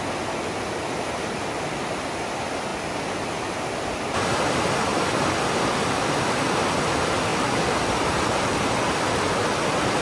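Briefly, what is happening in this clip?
Fast, shallow mountain river rushing over rocks.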